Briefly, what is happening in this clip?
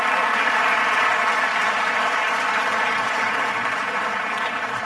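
Large audience applauding steadily.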